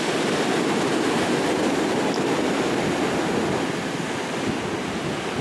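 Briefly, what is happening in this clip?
Ocean surf washing in onto the beach below, with wind rushing over the microphone.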